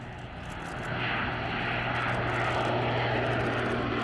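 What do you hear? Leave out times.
Four Rolls-Royce AE 2100 turboprops of a Lockheed C-130J Hercules, with six-bladed propellers, at climb power after takeoff.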